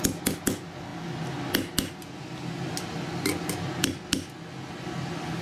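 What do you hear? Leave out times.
Hand hammer forging a red-hot wrought-iron and steel axe head on an anvil.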